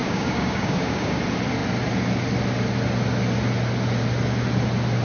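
A steady low mechanical hum over an even hiss, getting a little stronger about two seconds in.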